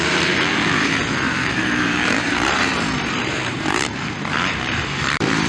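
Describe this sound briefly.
Several motocross bikes racing on a dirt track, their engines revving up and down through the gears.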